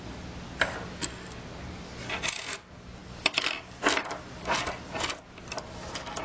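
Metal parts of a disassembled sampler plunger (seal carriers, sleeve and spindle) clinking against one another and being set down on a wooden tabletop: an irregular string of light metallic clicks and taps, some briefly ringing.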